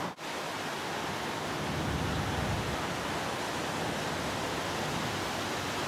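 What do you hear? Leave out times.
Steady rushing noise of wind on the camera microphone, with three brief dropouts.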